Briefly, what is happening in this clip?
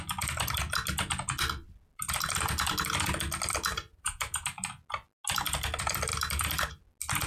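Typing on a computer keyboard: quick runs of keystrokes broken by short pauses in which the sound drops out completely.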